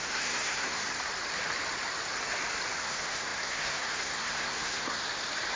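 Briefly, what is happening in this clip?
Small hill stream rushing and splashing steadily over stones.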